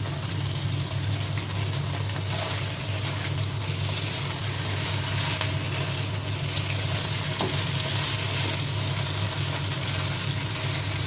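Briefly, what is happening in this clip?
Chicken pieces and sliced onion sizzling steadily in dark soy sauce in a nonstick wok, with a few clicks of the spatula as they are stirred. A steady low hum runs underneath.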